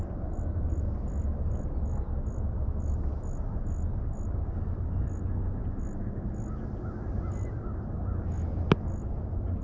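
Pond-side outdoor ambience: a steady low rumble with a short high chirp repeating about two to three times a second, and one sharp click near the end.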